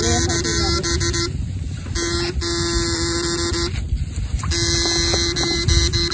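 Homemade backpack electrofishing rig buzzing with a steady electric hum while current is put into the water through the bamboo electrode poles. The buzz cuts out twice and comes back as the current is switched off and on again.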